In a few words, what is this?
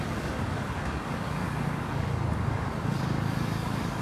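road traffic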